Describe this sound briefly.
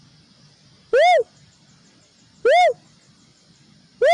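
Cuckoo-dove (uncal, tekukur merah) calling.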